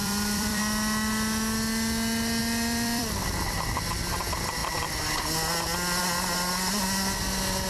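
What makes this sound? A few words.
kart engine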